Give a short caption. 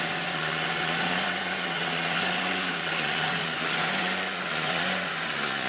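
Land Rover off-road trial truck's engine idling steadily close by, its pitch drifting slightly.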